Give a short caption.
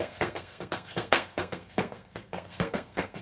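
Tarot deck being shuffled by hand.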